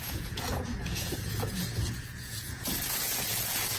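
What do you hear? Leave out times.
A thin clear plastic bag crinkling and rustling as it is handled and pulled off a pair of sunglasses.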